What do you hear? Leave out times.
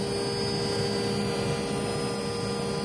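Limtech Centaurus CNC router machining ABS plastic: the spindle, set to 12,000 rpm, runs with a steady whine and several steady tones while the cutter throws off chips.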